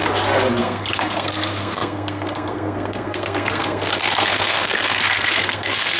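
Baking paper crinkling and rustling as hands handle a paper-lined baking tin holding a baked meringue layer, with a few knocks of the tin on the glass cooktop. The crinkling is densest from about three and a half seconds in, over a steady low hum.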